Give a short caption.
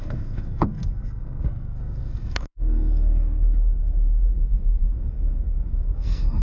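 Car driving, heard from inside: a steady low engine and road rumble with a few sharp clicks.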